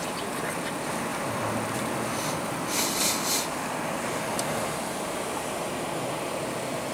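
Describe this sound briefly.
Steady rushing of strong wind around a car, heard from inside the cabin during a snowstorm.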